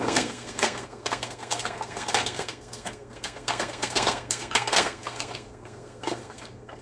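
Zip-top plastic bag of dry yeast crinkling and rustling, with light clicks of a metal measuring spoon as teaspoons of yeast are scooped out; irregular, thinning out near the end.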